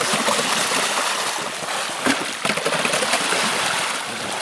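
Snow shovels working the water and slush in a long hole cut in the ice, a steady sloshing and splashing with a couple of sharper splashes.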